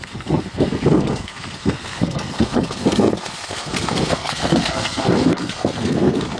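Siberian husky running through shallow river water, its legs splashing in a quick, irregular run of splashes, with wind buffeting the microphone.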